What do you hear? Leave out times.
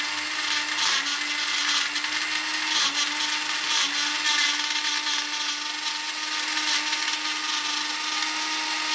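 Electric countertop blender running at speed, grinding milk with ice, soaked almonds and poppy seeds into sardai.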